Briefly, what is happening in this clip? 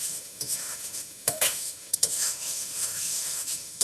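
A metal slotted spatula stirring chicken curry in a metal wok-style pan, with frequent scrapes and clicks against the pan over a steady sizzle of frying.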